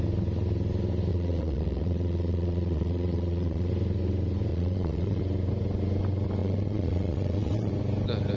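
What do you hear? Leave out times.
Carbureted Kawasaki Ninja 250 parallel-twin engine running steadily as the motorcycle is ridden at a low, even pace, heard from the rider's seat.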